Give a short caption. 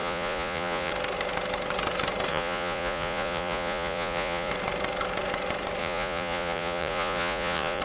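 A steady, unchanging hum with a constant tone, like a motor or an electrical appliance running.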